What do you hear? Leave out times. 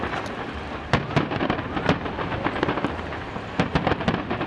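Aerial fireworks shells bursting in quick succession: a dense run of booms and crackles over a continuous rumble.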